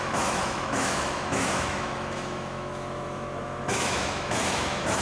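Steady hum of the TE-XS5030A X-ray baggage scanner running its detector calibration, under a series of sharp thumps with hissing tails, about two a second. The thumps pause for about two seconds midway, then resume.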